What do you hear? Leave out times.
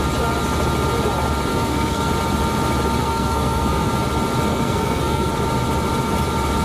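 Helicopter turbine and rotor noise heard from on board.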